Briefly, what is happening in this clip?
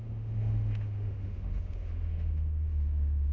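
Rally car running on a stage, heard from a camera on the bonnet: a deep engine drone mixed with wind rumble.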